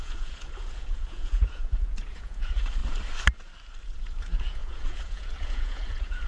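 Low, muffled rumble of movement and water sloshing, picked up by a body-worn action camera as a runner wades out of muddy water and scrambles up a dirt bank, with a sharp knock about three seconds in.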